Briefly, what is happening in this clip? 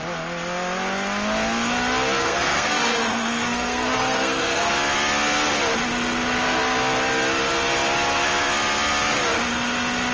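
Ferrari F430 GT's V8 racing engine at high revs.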